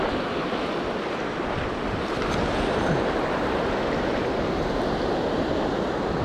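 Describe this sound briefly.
Steady rush of ocean surf on the beach, with wind buffeting the microphone.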